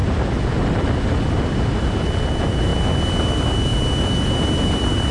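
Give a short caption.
Cessna 172SP's four-cylinder Lycoming IO-360 engine and propeller droning steadily in flight, heard from inside the cabin, with wind rush.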